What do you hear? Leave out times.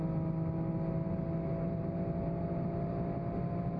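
BMW M4 Competition (F82) twin-turbo 3.0-litre straight-six under hard acceleration at autobahn speed, heard from inside the cabin.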